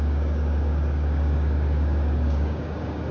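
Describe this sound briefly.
Diesel engine of an International refuse truck running at the curb.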